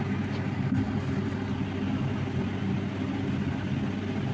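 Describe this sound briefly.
Cardboard shipping box being handled and opened.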